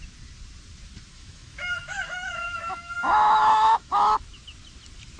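A rooster crowing: one crow in several parts starting about two seconds in, loudest in its later stretch and ending with a short final note. A brief call follows near the end.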